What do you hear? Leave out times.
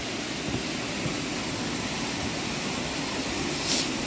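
Steady rushing of water through a gorge.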